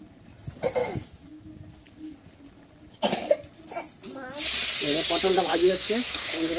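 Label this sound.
frying fish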